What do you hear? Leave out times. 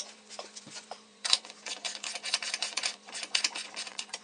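Hand ratchet wrench clicking in long quick runs with pauses, driving up bolts on a car's front subframe and control arm, over a steady low hum.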